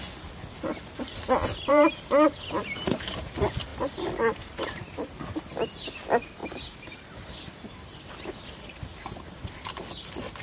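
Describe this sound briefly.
Newborn West Siberian Laika puppies squeaking and grunting in many short, high calls.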